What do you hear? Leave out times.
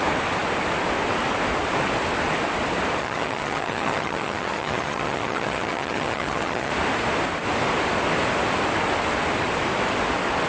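Fast, shallow river water rushing over rocks in a small rapid close by: a loud, steady rush of white water.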